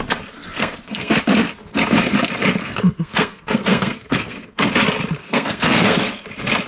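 Cooked mud crabs being pushed into a cooler of ice with metal tongs: shells, ice and tongs clatter and knock irregularly, mixed with rustling and scraping.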